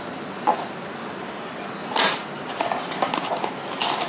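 A sharp tap about two seconds in, after a fainter one earlier, followed by a run of small clicks and rustles: small objects being handled and set down.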